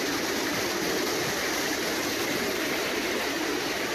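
Indoor artificial waterfall fountain: water falling steadily into its pool, an even rushing hiss with no breaks.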